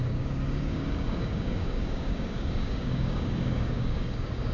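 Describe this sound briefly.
Honda CB500X's 471 cc parallel-twin engine running under a motorcycle ride on gravel, with steady wind and tyre noise.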